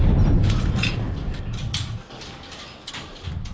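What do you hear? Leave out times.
Busy clatter and sharp knocks of people moving through a kennel area, with a chain-link kennel gate's latch being worked.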